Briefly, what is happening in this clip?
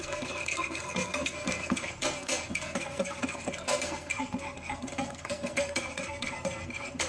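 Wire balloon whisk beating egg and sugar in a glass bowl: fast, continuous clicking and scraping of the metal wires against the glass, with a light ringing from the bowl.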